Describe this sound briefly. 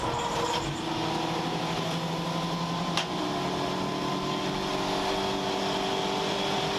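Volkswagen Racing Cup car's engine heard from inside the caged cockpit, revving up through the gears and dropping back on shifts and braking, with rising and falling pitch.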